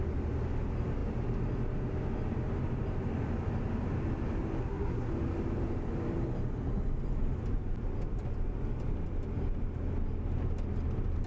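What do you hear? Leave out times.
Hino 500 truck's diesel engine running with road noise, heard from inside the cab while driving.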